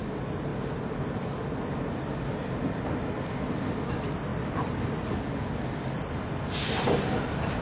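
Tram running along street track towards the listener and passing close by. Its wheel and running noise swells into a loud hiss about six and a half seconds in as it draws alongside.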